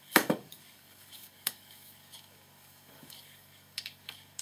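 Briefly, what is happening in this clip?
Small metal clicks and taps of a screwdriver working the back strap screws on a steel and brass revolver frame.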